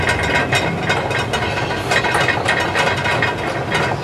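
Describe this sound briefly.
Light metallic clicking and scraping, many small ticks in a row, as a decorative nut is turned by hand onto a porch light fixture's mounting bolt.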